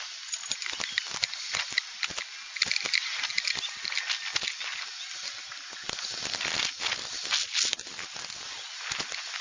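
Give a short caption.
Hand tools working on bare metal on the engine block and oil pan: a steady scraping hiss broken by many sharp clicks and taps.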